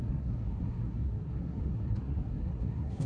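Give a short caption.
Airbus A320 takeoff roll heard from inside the cabin: its IAE V2500 turbofans at takeoff thrust under a loud, steady low rumble from the wheels on the runway.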